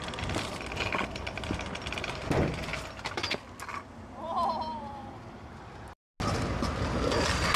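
Stunt scooter wheels rolling over pavement, broken by sharp clacks as the scooter hits the ground, about two seconds in and again a second later. After a brief cut, the loudest clack comes near the end as the scooter lands on a metal rail to grind it.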